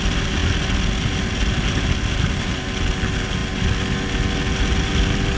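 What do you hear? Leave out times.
Two-stroke engine of a 1966 Lambretta SX scooter with a 225 Mugello kit, running at speed under the rider.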